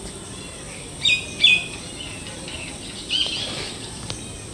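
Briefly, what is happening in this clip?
Stray cats, a kitten among them, meowing for food in short, high-pitched mews.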